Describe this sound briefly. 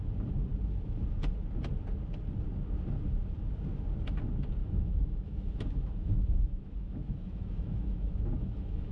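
Rain ticking and pattering on the windshield and roof of an Acura MDX, with the wipers sweeping, heard from inside the cabin.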